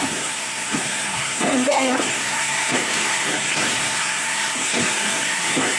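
A metal spatula scrapes and knocks against a metal kadhai while cut cluster beans and chopped onion are stirred and fried in hot oil. A steady sizzle runs underneath, and the scrapes come about once a second. The loudest scrape, with a brief metallic ring, comes between one and two seconds in.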